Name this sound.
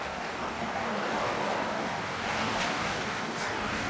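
motorcycle engine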